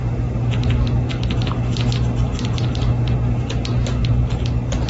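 Wooden stick stirring epoxy resin tinted with blue mica powder in a small plastic cup, making faint, irregular clicks and light scrapes against the cup as the powder is mixed in. A steady low hum runs underneath.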